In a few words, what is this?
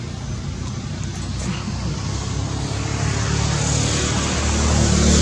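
vehicle engine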